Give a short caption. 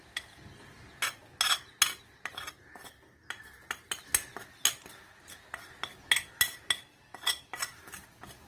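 A metal spoon clinking and scraping against a ceramic plate as spices and herbs are tipped into a steel saucepan.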